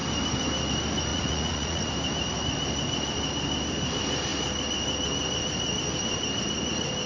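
South West Trains Siemens Desiro electric multiple unit running along a station platform: a steady rumble of the train with a constant high whine from its traction equipment.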